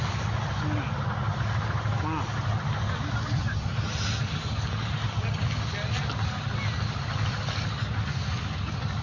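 A steady low engine hum, like a motor idling, with no change in pitch.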